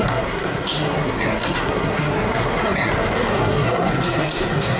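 Scattered light metallic clinks and clicks of hand tools being handled at an engine bay, over a steady low hum.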